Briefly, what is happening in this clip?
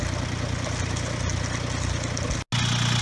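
Yanmar 3GM30F three-cylinder marine diesel running steadily, its new water pump and alternator belts turning on test. The sound is broken by three abrupt cuts, with the loudness jumping after each one.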